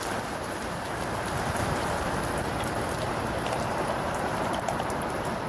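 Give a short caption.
Heavy rain mixed with small hail falling on a wooden deck and into standing water: a steady hiss of rain with many scattered sharp ticks of hailstones striking.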